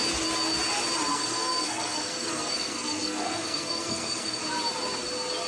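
A steady mechanical whine over a rushing hiss, like a household appliance motor running without a break.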